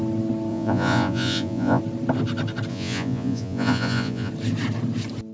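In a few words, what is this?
pastel stick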